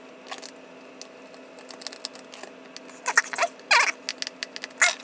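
Small Phillips screwdriver working the tiny screws of a Canon Sure Shot Supreme film camera's battery door: faint clicks and handling noise, with three short, louder scrapes between about three and five seconds in.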